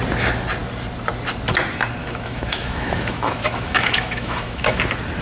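Scattered small clicks and light rubbing as plastic slider and arm pieces are pushed into the metal track of a BMW E36 sunroof cassette, over a low steady hum.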